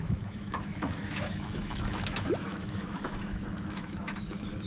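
Electric trolling motor humming steadily at a low pitch, with scattered light clicks and taps of fishing tackle being handled, and a short rising squeak about halfway through.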